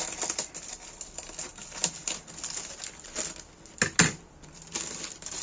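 Plastic model-kit sprues and their plastic bag being handled: crinkling and light clicking, with a couple of sharper clicks about two and four seconds in.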